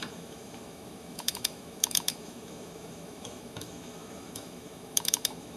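Computer keyboard and mouse clicks, coming in short groups of a few quick clicks several times, with single clicks in between, over a faint steady hiss.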